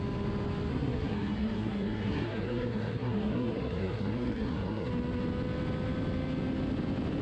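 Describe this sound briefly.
Triumph Daytona 675R inline-three with a Yoshimura Alpha full exhaust, running at highway speed under a heavy blast of wind on the GoPro microphone.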